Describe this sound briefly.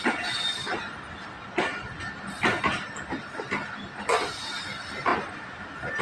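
Pakistan Railways passenger coaches rolling past, their wheels clacking over the rail joints in an uneven, repeating beat. Brief high wheel squeals come and go.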